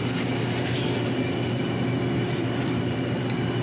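Burrito wrapper paper crinkling in the hands for the first three seconds over a steady low room hum, with one short click about three and a half seconds in.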